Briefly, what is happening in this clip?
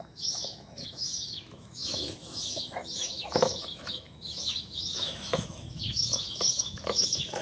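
A dog eating chunks of bread from a plastic bowl, with irregular chewing clicks and smacks. Small birds chirp rapidly and steadily in the background.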